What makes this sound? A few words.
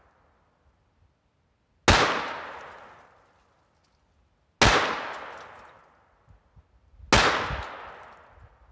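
pistol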